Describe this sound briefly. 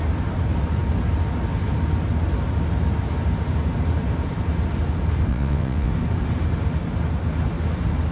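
A ferry's engine running steadily under way: a constant low drone with a faint steady whine above it, mixed with the rush of water along the hull.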